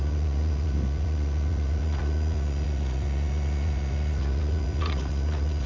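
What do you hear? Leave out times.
Kubota BX25 subcompact tractor's three-cylinder diesel engine running steadily while the backhoe is worked.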